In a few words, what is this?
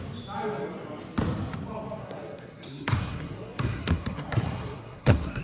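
basketball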